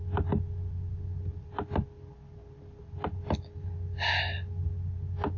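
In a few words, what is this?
computer mouse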